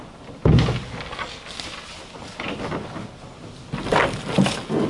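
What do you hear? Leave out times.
A canoe being set down on a leaf-littered forest floor.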